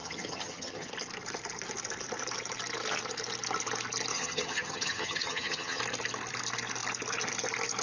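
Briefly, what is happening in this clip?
A thin stream of water pouring from a pipe into a plastic-barrel plant filter, splashing and trickling steadily into the water.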